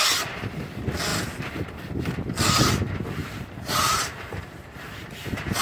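3M Hand-Masker dispensing masking tape and brown masking paper: four short bursts of sound as tape is pulled off the roll and the taped paper is run along the garage door's edge trim.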